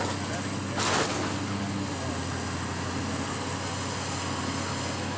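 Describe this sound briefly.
Long-reach demolition excavator's diesel engine running steadily under load as its jaw works the top of a brick building.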